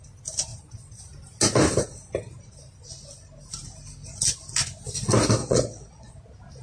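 Food-prep handling noise: hands pressing sushi rice onto a nori sheet on a plastic-wrapped board, with faint crinkling. Two short bouts of louder clattering come about one and a half seconds in and again around four and a half seconds in, the second as rice is scooped from the metal rice cooker pot.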